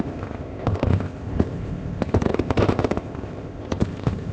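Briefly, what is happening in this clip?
Fireworks display going off close by: a dense, unbroken barrage of sharp bangs from bursting aerial shells, with crackling between them and a steady low rumble underneath.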